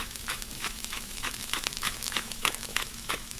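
Hand-twisted spice grinder being cranked to grind salt and pepper, a quick, uneven run of dry clicks, about five a second.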